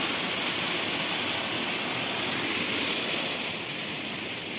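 Small forest waterfall: water falling onto rocks with a steady rushing noise that grows a little quieter near the end.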